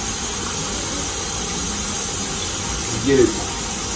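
Steady, even hiss of background room noise, with no distinct handling sounds.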